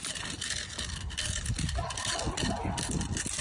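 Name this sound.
bite suit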